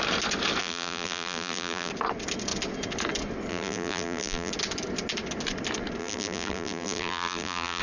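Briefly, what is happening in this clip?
Manual coffee grinder being filled and worked by hand: whole coffee beans rattling and crunching, with many scattered clicks and knocks of the grinder's parts.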